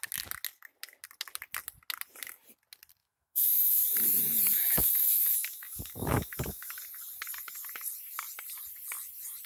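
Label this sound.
spray can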